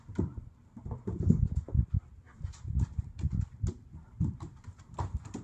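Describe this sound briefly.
An adult Alaskan malamute and a malamute puppy play-wrestling on a tile floor: irregular scuffling thumps and claws clicking on the tiles.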